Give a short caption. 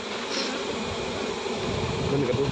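Honeybees buzzing around an opened hive.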